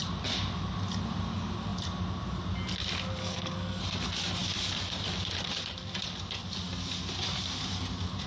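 Automatic car wash heard from inside the car: cloth strips and a rotating brush slap and rub against the body under spraying water and foam, over a steady machinery hum. A flurry of sharper slaps and taps comes in the middle.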